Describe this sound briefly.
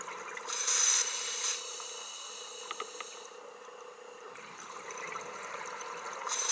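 Scuba diver's regulator breathing underwater.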